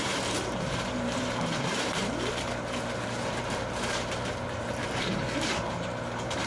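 Clear plastic bags of toy parts being handled and pulled open by hand, crinkling in short bursts every second or two.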